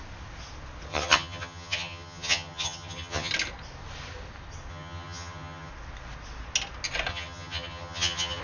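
Scattered light clicks and taps of small tools and parts being handled during a laptop teardown, clustered about one and a half seconds in, around two and a half to three and a half seconds in, and again near the end, over a steady low hum.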